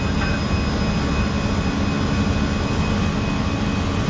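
Steady cockpit noise of an Airbus A319-112 in flight: the even rush of its CFM56 jet engines and the airflow, heaviest in the low end, with a few faint steady high whines over it.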